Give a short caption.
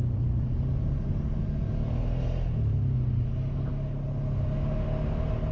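ATV (four-wheeler) engine running at a steady cruise while being ridden, with a deep, even drone whose pitch drifts a little.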